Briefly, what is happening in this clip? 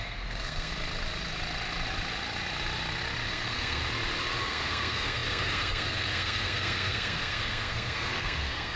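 Go-kart engines running on the starting grid.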